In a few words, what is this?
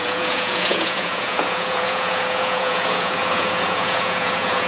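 vacuum cleaner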